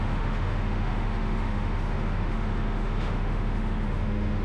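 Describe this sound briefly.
Heavy diesel engines running steadily: a loaded log truck and knuckleboom log loaders working.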